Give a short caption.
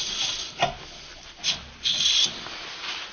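A small wire brush scrubs and scrapes in the brake caliper bracket's slide-pin bores to clear out dirt and debris, among scattered knocks and rubs of hands on the brake parts.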